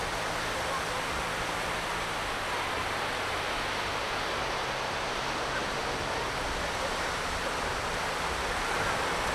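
Steady, even wash of surf breaking on a sandy beach, mixed with wind noise on the microphone.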